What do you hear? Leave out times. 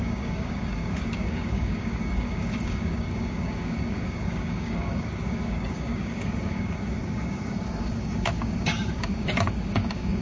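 Cabin noise of a British Airways Airbus A380 taxiing: a steady low rumble from its Rolls-Royce Trent 900 engines at low thrust and the rolling gear, with a faint high whine.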